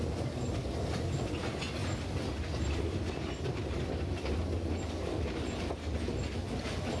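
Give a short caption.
Narrow-gauge train of steam locomotive Mocănița 762.209 rolling along the track, a steady loud rumble with wheel-and-rail noise.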